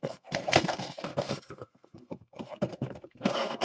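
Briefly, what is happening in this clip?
Trading-card mega box and its foil card packs being unwrapped and torn open by hand.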